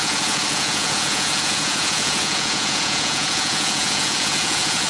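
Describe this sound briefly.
Band sawmill running steadily, its blade sawing lengthwise through a large teak log.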